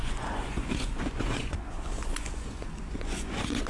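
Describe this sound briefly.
Crunching bites of crushed ice off a metal spoon, with crackling and the spoon scraping through the ice.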